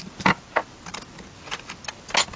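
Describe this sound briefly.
Screwdriver turning a screw into a metal camera cage, with light, irregular metallic clicks and ticks as the tool and metal parts knock together.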